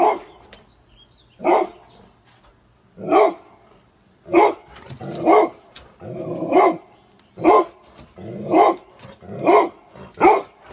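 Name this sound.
dog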